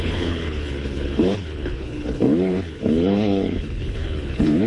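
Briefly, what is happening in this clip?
Husqvarna enduro motorcycle engine under way, its pitch climbing and dropping again and again as the throttle is opened and closed, heard from the rider's helmet camera.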